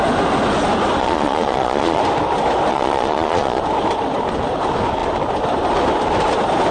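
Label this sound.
passenger train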